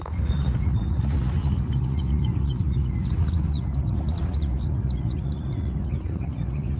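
Outdoor pasture ambience: small birds chirping over and over, with a steady low rumble underneath.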